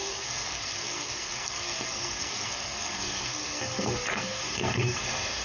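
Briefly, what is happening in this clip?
Shrimp and chopped vegetables sizzling steadily in a frying pan while a wooden spoon stirs and scrapes through them. Scattered knocks of the spoon against the pan come throughout.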